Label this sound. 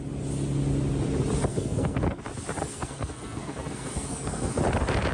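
motorboat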